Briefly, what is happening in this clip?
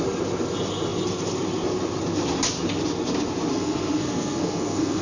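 Rotary drum chicken plucker running: a loud, steady mechanical rumble and clatter, with a few sharp knocks, as the scalded birds tumble against its rubber plucking fingers.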